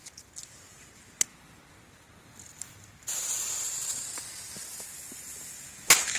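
A small firecracker's fuse hissing steadily for about three seconds, then the firecracker going off in a single sharp bang near the end.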